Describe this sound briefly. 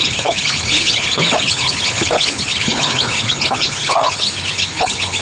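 Domestic chicks peeping: a constant flurry of short, high peeps, with occasional lower clucks from an adult hen mixed in.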